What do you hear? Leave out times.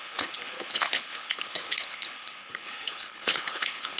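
A sheet of paper being folded by hand, crinkling and crackling in sharp, irregular snaps as the creases are pressed into an origami crane.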